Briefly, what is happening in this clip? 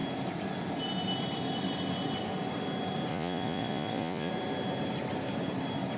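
Laser engraver running: a steady mechanical whir with a faint high whine that comes and goes as the head scans.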